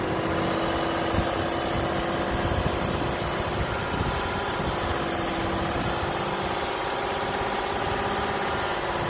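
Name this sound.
diesel engine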